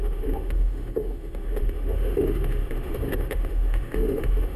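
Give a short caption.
Choppy harbour water slapping against a small boat's hull, with wind rumbling on the microphone.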